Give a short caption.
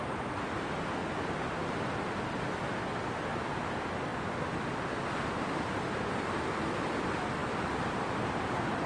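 Fast river water pouring over a concrete weir and churning into white water below: a loud, steady rush.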